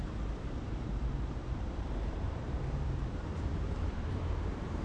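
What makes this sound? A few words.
engine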